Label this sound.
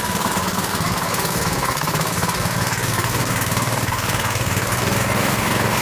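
riding mower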